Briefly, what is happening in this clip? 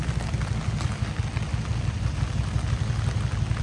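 Steady hiss of rain on a city street.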